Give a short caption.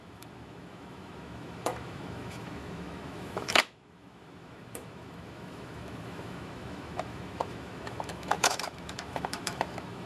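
Metal-cased batteries clicking and clattering against each other and the wooden rails as a cell is pulled from the bottom of a gravity-fed battery dispenser and the stack above drops down.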